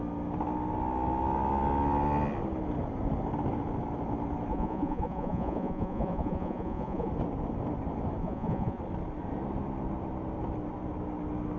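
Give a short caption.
Small scooter engine heard from the rider's seat while under way.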